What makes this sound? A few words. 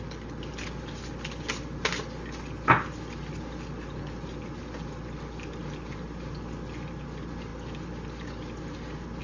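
playing cards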